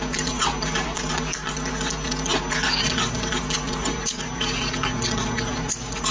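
Scattered sharp clicks and crunches, about one or two a second, from crispy fried silkworm pupae being picked out of a bowl with the fingers and chewed.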